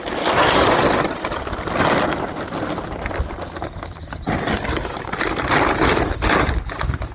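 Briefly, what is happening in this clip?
Clear plastic sheeting rustling and crinkling in a series of swells as it is pulled and tucked over a dome tent.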